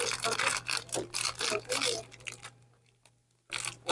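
Cellophane wrapper on a pack of paper napkins crinkling as it is handled, a dense run of sharp crackles for about two and a half seconds that then stops.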